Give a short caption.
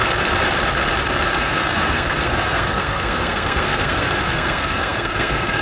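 Rover Mini driving along at road speed, its engine running under a steady rush of wind and tyre noise picked up from outside the car.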